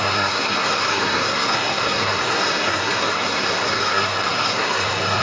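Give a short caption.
Milling machine running steadily, its cutter taking a side cut along a metal block with the spindle set to about 1000 rpm.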